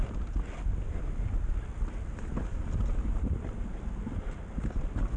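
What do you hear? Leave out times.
Wind buffeting the microphone on a mountain bike riding fast down a wet, rooty downhill trail, with the bike and tyres rattling over roots and rocks and a few sharper knocks from hard hits.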